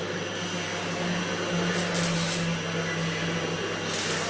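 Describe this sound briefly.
OTC Almega AX-V6L robotic welding cell running: a steady low machine hum.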